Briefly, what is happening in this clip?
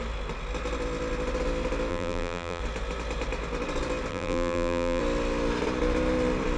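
Dirt bike engine running as the bike rides along a dirt trail, its pitch rising and falling with the throttle, over a steady low wind rumble on the microphone.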